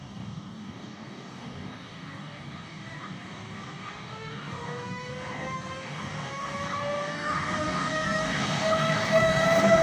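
Siemens Vectron electric locomotive pulling away and speeding up, its traction converters giving a whine of several pitches that climb together. It grows louder as it nears and passes, over a low rumble of wheels on the rails.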